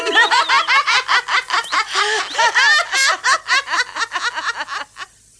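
Two boys laughing and snickering together, a quick run of ha-ha sounds that dies away about five seconds in.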